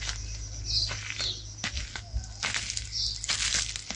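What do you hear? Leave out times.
Small birds giving short, repeated falling chirps.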